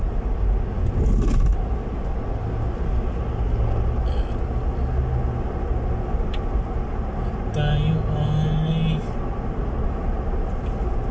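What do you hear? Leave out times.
Car driving, heard from inside the cabin: a steady low rumble of engine and road noise.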